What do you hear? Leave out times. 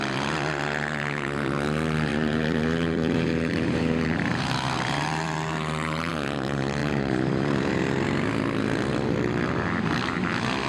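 Motocross dirt bike engines revving hard, their pitch rising and falling over and over as the bikes labour through deep mud.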